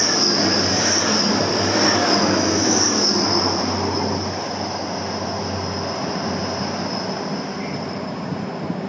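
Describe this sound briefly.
Class 180 'Adelante' diesel multiple unit running through a station under power, its underfloor diesel engines and wheels on the rails.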